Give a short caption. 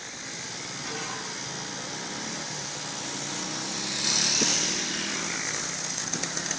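Street traffic: motor vehicle engines running.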